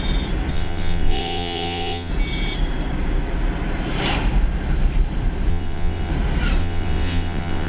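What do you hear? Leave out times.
Steady engine and tyre noise inside a moving car's cabin on the highway.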